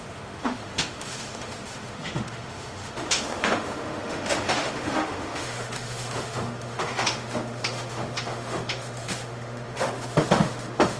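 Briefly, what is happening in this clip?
Rice cake making work: scattered knocks and clatter of utensils and dishes on hard surfaces.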